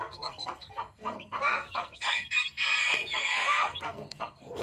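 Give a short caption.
Sussex hen clucking among her newly hatched chicks, which peep in many short, rising chirps.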